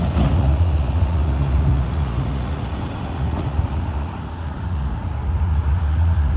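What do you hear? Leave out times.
A pickup truck drives past with its engine running.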